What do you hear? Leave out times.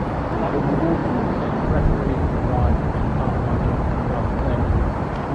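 Steady low rumble of outdoor background noise, with faint indistinct voices in it.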